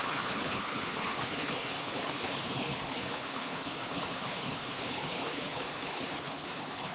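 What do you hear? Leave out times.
Vintage Märklin tinplate model train running on its track, a steady rushing clatter of wheels and motor.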